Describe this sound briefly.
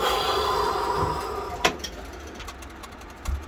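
Scattered metal clicks and knocks of a wrench and bench vise on a rust-seized antique pistol barrel as someone tries to wrench it loose.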